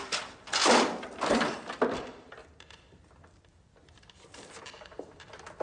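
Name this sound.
scuffle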